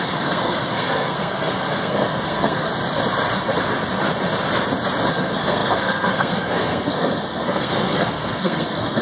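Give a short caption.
Freight train cars (steel gondolas, a covered hopper, tank cars) rolling past: a steady rumble and rattle of steel wheels on rail, with frequent clicks as the wheels cross rail joints.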